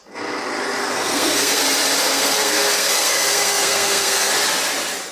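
Festool plunge-cut track saw with its dust extraction hose running steadily. It builds up over the first second, holds level, and cuts off just before the end.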